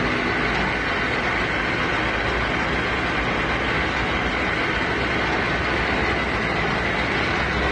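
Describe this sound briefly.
Metal lathe running steadily while turning a steel bar, a constant mechanical whir with a low hum underneath.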